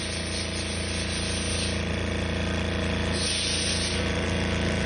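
Richpeace CNC automatic sewing machine running as it stitches a thick padded furniture panel: a steady machine hum. A high hiss fades out about two seconds in and comes back briefly at about three and a half seconds.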